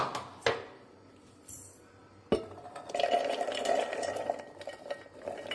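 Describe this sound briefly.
Kitchen handling sounds: scattered clinks and knocks of a mixer-jar lid and a glass bowl.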